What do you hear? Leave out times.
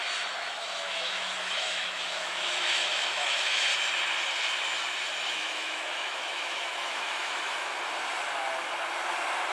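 Southwest Boeing 737-800's CFM56 turbofan jet engines running as the airliner rolls along the runway: a steady rushing jet noise.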